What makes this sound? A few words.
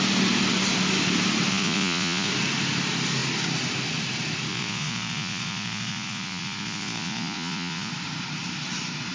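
traffic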